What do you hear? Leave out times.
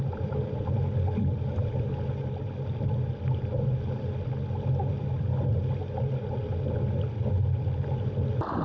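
Wind buffeting a deck-mounted action camera's microphone over the rush and splash of water along the hull of a Musto Skiff sailing dinghy moving at speed.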